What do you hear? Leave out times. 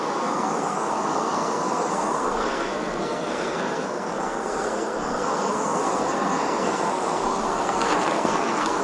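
Steady rush of flowing river water.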